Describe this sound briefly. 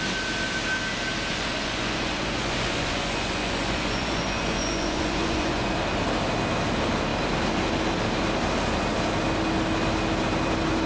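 Steady din of a large railway station under its roof, with a Victorian Railways K class steam locomotive standing at the platform hissing steam.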